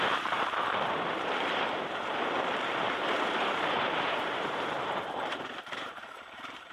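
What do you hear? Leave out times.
Sherco enduro motorcycle engine running under way on a dirt trail, revving up and down with the throttle.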